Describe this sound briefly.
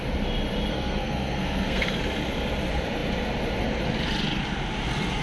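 Steady drone of a car driving along a road, engine and tyre noise heard from inside the cabin.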